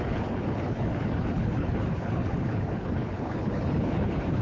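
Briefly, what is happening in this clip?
Yamaha Serow 250's air-cooled single-cylinder engine running at an even, steady speed while the motorcycle rides along a gravel track. It is heard through a helmet-mounted camera, with a steady rush of noise behind it.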